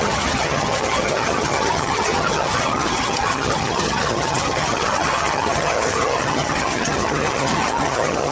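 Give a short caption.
Racing bullock carts with their riders.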